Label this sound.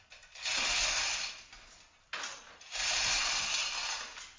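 chain hoist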